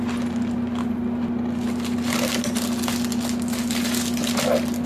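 Crinkling and rustling of packaging being handled, starting about two seconds in, over a steady low hum.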